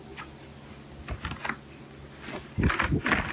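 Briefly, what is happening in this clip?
Cat scratching with its claws.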